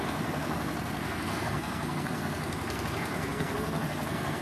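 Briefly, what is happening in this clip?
Reversible concrete drum mixer running, its engine giving a loud, steady drone.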